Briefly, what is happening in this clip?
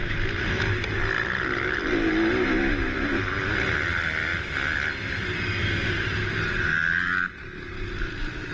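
Motocross bike engine revving up and falling back again and again as the rider accelerates and shifts around a dirt track, heard from on board the bike.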